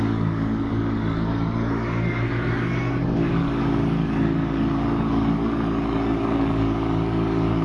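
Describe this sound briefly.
1950s Johnson outboard motor running steadily at speed, a boat under way.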